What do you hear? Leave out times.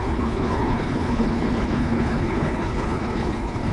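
Passenger coaches rolling slowly along the platform track.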